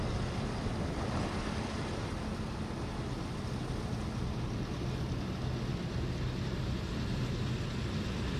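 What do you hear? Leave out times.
Claas Lexion 430 combine harvester running steadily: a continuous engine drone with a low hum.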